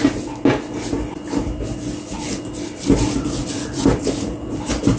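A hand kneading and rolling a lump of water-softened date paste on a kitchen worktop: about six soft, unevenly spaced pats and thumps, with faint rubbing between them.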